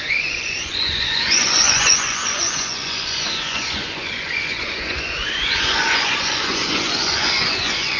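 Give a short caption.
Several RC cars racing on a dirt track, their motors whining high, rising and falling in pitch over and over as they speed up and slow around the corners.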